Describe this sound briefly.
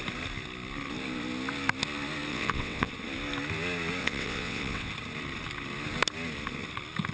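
Dirt bike engines.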